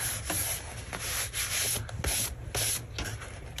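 Hands rubbing and smoothing paper flat onto a glued journal cover: soft brushing of skin on paper, with a few light taps and rustles.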